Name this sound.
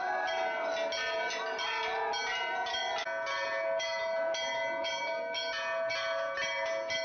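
temple bell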